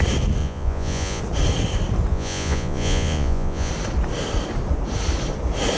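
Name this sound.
footsteps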